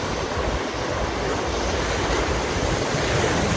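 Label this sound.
jet engine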